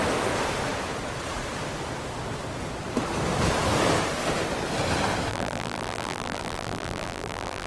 芹壁村, Beigan Township - Sound of the waves
Sound of the waves, Small port, Pat tide dock
Zoom H6 +Rode NT4